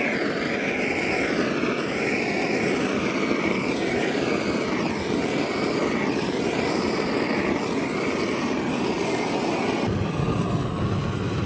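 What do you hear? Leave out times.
Lincoln Electric Inferno long-handled propane roofing torch burning with a steady rushing roar of flame as it heat-shrinks polyethylene sheeting.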